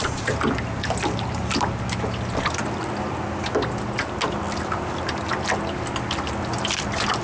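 Water lapping and slapping against the hull of a small skiff in short irregular splashes, over a low steady hum.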